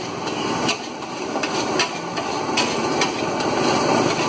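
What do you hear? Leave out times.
Metal spatula clanking and scraping against a steel wok as fried rice is stir-fried, in quick irregular strikes over a steady frying hiss.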